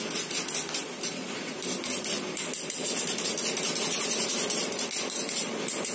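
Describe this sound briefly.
Handheld metal mesh sieve shaken and tapped to sift powdered sugar, making a quick run of light rattling taps.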